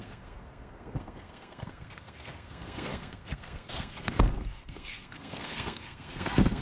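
Fabric rustling and gear bumping as a nylon cot carrying bag is dragged out from among packs and clothing on a car's back seat. There are heavier thumps about four and a half and six and a half seconds in.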